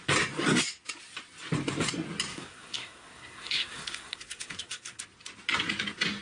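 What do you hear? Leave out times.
Irregular clattering, scraping and rubbing of plastic and metal parts as a homemade PVC dust shroud is handled and fitted onto an angle grinder.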